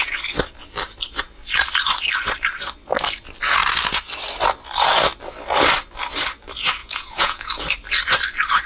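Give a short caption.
Close-miked biting and chewing of hard colored ice: dense, irregular crunching and crackling that keeps up throughout, with louder clusters of crunches at several points.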